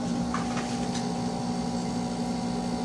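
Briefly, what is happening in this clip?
Steady low electrical hum.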